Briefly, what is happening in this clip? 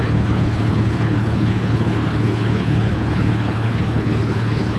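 Diesel engine of an inland motor cargo ship passing close by, a steady low drone.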